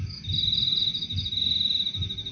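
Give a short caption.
Insects chirping steadily.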